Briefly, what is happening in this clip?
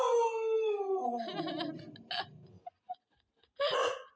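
Indian pariah dog barking and howling.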